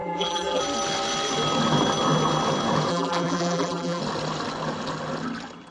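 Kitchen sink garbage disposal grinding with a low motor hum while a telephone bell rings over it. Both fade down near the end.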